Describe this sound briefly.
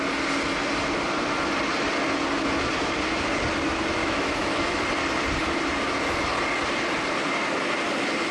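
Steady jet engine noise from a Boeing 767 airliner rolling out along the runway just after landing.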